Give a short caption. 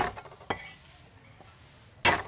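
A large kitchen knife chopping garlic cloves on a thick wooden chopping block.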